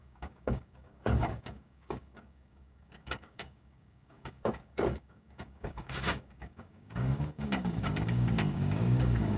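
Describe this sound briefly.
Irregular metal clicks and clinks of a socket wrench and bolts as a car's throttle body is being unbolted by hand.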